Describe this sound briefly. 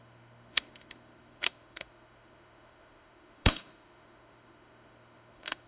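Suppressed gunshots from a Savage 93R17 bolt-action rimfire rifle in .17 HMR, fitted with a SilencerCo Sparrow 22 suppressor. Each shot is a short, sharp crack.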